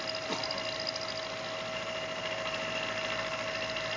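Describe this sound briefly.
Kearney & Trecker 2HL milling machine running with an end mill cutting metal.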